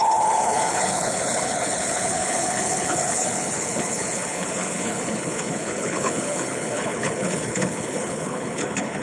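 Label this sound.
steam train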